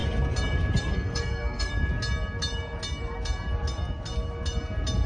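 Train that has just passed rumbling away down the track, with a regular beat about four times a second and a steady high tone over the rumble.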